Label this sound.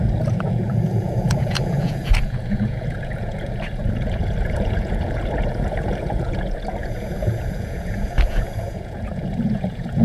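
scuba bubbles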